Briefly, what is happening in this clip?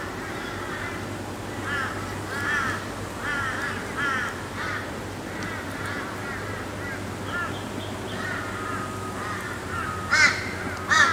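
Wild birds calling in runs of short, repeated notes.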